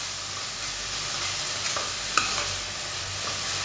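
Julienned vegetables and mushrooms sizzling as they are stir-fried in oil in a non-stick wok, with a plastic spatula scraping and tapping in the pan. A sharper tap comes about two and a half seconds in.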